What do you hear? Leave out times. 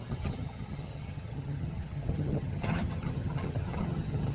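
Komatsu D61EX bulldozer working, its diesel engine rumbling and its tracks and blade clanking over rock.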